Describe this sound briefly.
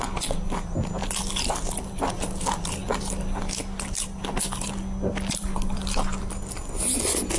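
Close-miked chewing and biting of large pan-fried stuffed buns: a dense, irregular run of small wet mouth clicks and soft crunches, with no talking. A faint steady hum lies underneath.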